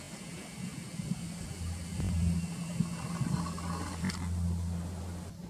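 A steady low mechanical hum under a wash of outdoor background noise, cutting off about five seconds in, with a couple of single sharp taps.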